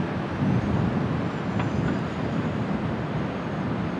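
Wind buffeting the microphone: a low, uneven rumble that swells and fades irregularly.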